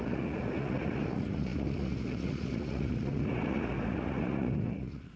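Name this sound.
wind noise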